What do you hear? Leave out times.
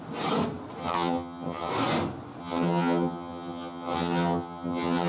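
Body filler being shaved by hand with a cheese-grater file (a Surform-type rasp), rough-shaping the filler over a wheel arch with repeated scraping strokes.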